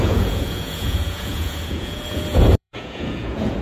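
Steady whirring hum of a hybrid solar inverter's cooling fans. A short louder noise comes just before the sound cuts out briefly about three-quarters of the way through.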